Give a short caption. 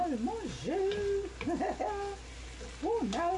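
Mixed vegetables sizzling in a wok as they are stirred with a wooden spoon, with a voice over the frying.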